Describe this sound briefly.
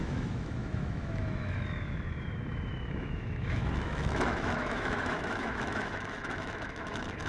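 RimFire brushless electric motor and propeller of an R/C aerobatic plane whining, its pitch rising and falling with the throttle, over a steady rush of air past the onboard microphone.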